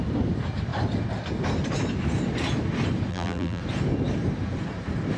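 An Alaska Railroad freight train of flatcars rolling past, with a steady low rumble. Its steel wheels click over the rail joints about two or three times a second.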